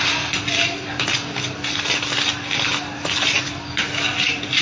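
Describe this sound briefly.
Wire balloon whisk stirring dry flour mix in a plastic bowl.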